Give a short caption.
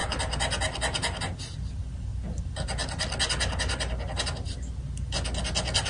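Scratch-off lottery ticket being scratched with a pen-like scratcher tool.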